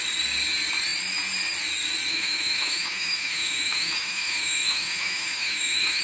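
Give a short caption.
Small electric motors and spinning rotors of a toy coaxial RC helicopter whining at a high pitch.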